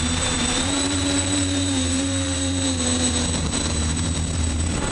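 Motor and propeller of a small FPV model aircraft running steadily at speed, heard from its onboard camera, its pitch wavering slightly with throttle.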